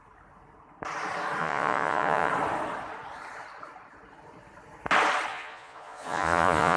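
Small waves washing up onto a sandy beach, the surf hiss swelling and fading. It comes in suddenly about half a second in, dies down, comes in abruptly again just past halfway, and swells once more near the end.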